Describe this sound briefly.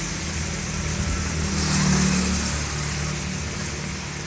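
Motor traffic passing on a wet road.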